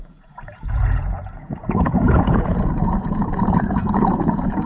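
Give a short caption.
Scuba diver breathing through an open-circuit regulator underwater.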